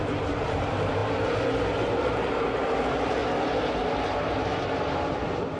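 A field of V8 dirt-track modified race cars running at speed around the oval, many engines blending into one steady, loud, continuous sound.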